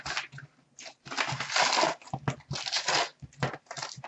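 A 2016-17 Upper Deck SP Authentic hockey card box being torn open by hand: irregular tearing and crinkling of cardboard and wrapping, in a string of short bursts.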